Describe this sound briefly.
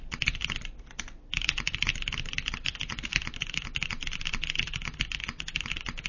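Fast, continuous typing on a custom Matrix Falcon 6xv2.0 mechanical keyboard: Tangerine linear switches with Cherry top housings, lubed with Krytox 205g0, on an FR4 half plate under GMK keycaps. It makes a dense stream of keystroke clacks, broken by a few brief pauses.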